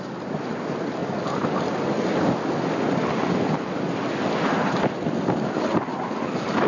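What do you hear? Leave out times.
Wind rushing over the microphone and a snowboard scraping and chattering over choppy, tracked-up snow while riding downhill, with a few bumps.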